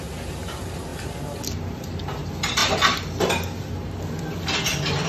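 Dishes and cutlery clinking and clattering on a table, a few short clatters in the middle and again near the end, over a steady low hum.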